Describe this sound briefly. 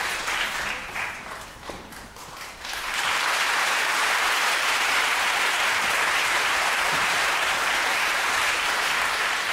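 Audience applauding in a concert hall.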